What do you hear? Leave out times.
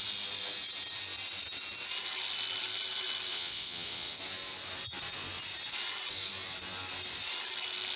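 Angle grinder grinding the rough contour of a rusty steel cleaver blade in repeated short passes. Its high motor whine dips in pitch each time the disc bites the steel.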